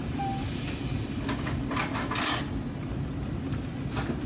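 A few light clicks and clinks of kitchen tongs and a pan lid against a skillet, with one louder clank about two and a half seconds in.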